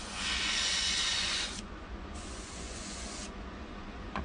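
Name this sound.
airbrush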